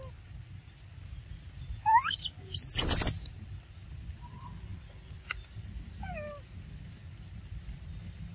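Animal calls: short falling calls that repeat every few seconds, and one loud, shrill squeal about two and a half seconds in.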